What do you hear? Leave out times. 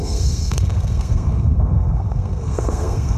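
A low, steady rumbling drone of ambient film sound, with a few faint sharp clicks and rustles scattered through it.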